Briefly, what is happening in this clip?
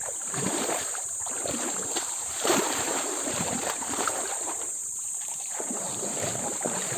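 Shallow pool water splashing and sloshing irregularly as people wade through it and sweep a hand net.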